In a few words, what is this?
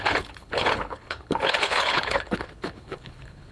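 impact wrench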